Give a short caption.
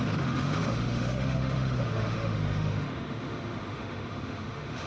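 After a brief dropout, the engine of a Nissan Patrol 4x4 runs under load as it climbs a muddy dirt slope.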